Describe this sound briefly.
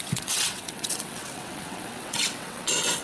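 Dishes and utensils clattering.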